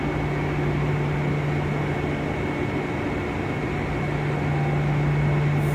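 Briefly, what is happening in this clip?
Steady low hum and drone of a KTX high-speed train alongside the platform.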